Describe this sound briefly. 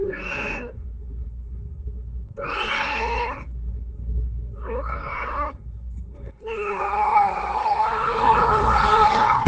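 Domestic cat meowing.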